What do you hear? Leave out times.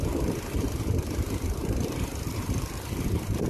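Bicycle rolling along a paved lane.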